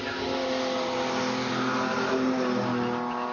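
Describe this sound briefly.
A classic sports car's engine pulling hard up a hillclimb course as it passes close by and goes on away.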